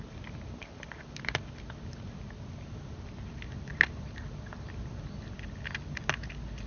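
A cat chewing dry cat biscuits: faint, irregular crunches, with three sharper crunches spread across the stretch.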